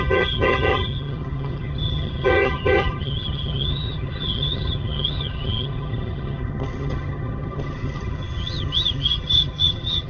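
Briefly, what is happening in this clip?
Car horn honking at a flock of sheep and goats on the road.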